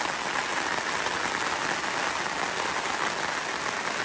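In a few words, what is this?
rain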